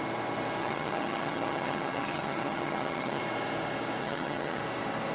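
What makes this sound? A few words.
background noise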